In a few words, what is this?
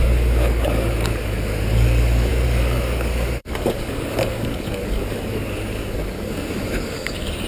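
microphone rumble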